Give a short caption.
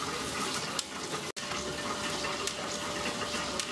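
Flour mill machinery running: roller mill, belt drives and shafting give a dense, steady rattle and rush with light clicking.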